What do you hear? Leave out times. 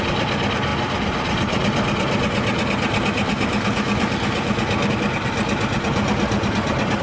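Scroll saw running and cutting curved fretwork in a wooden board, its fine blade moving up and down in a fast, even rhythm.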